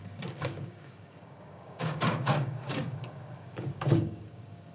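A metal grill tray clattering and scraping as it is slid onto the shelf under an oven grill, a run of sharp clicks and knocks, then the oven door shut with a clunk just after four seconds in.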